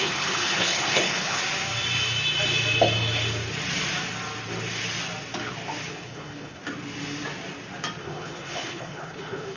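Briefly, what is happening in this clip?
Metal spoon stirring and scraping masala as it fries and sizzles in a steel pan over a wood fire.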